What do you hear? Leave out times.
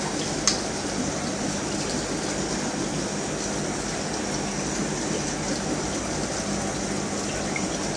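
Steady bubbling and water splashing from an air-driven aquarium sponge filter, with a faint low hum underneath.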